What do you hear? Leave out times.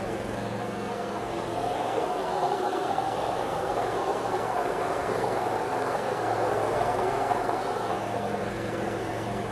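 Motor-driven stone spice grinder running steadily while grinding shallots and garlic.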